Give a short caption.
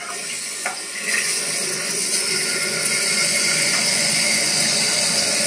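Plastic parts of a Geberit concealed cistern's fill valve and levers clicking and rattling as they are handled and fitted, with some water sounds.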